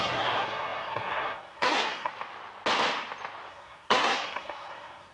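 Heavy weapons firing single shots: four loud reports a second or more apart, each trailing off in a long echo.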